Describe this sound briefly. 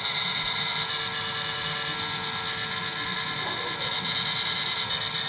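IBM 1403 line printer playing a programmed tune.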